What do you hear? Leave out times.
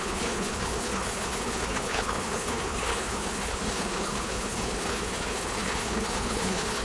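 Honeybees buzzing steadily around a hive whose boxes are lifted off the bottom board, a dense hum, with a few light clicks.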